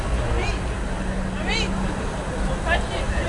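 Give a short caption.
City street traffic: cars passing with a steady low rumble, under faint, indistinct voices of people close by.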